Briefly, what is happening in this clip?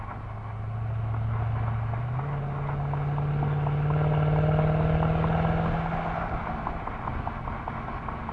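Exhaust of a 2006 Mercedes-Benz CLS55 AMG's supercharged 5.4-litre V8, heard from between the rear tailpipes, droning steadily at highway speed over road and wind noise.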